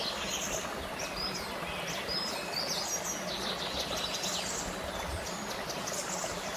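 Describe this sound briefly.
Small forest stream running over a low rock ledge, a steady rush of water, with songbirds chirping throughout.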